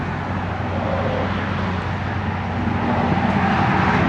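Background road-traffic noise, like a vehicle passing, swelling gradually and loudest near the end.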